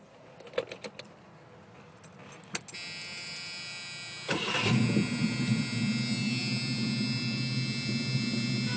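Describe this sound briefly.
Keys jangling and handling clicks.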